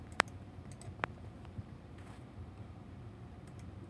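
Computer mouse buttons clicking: two sharp clicks about a second apart, then a few fainter ones, over a faint low hum.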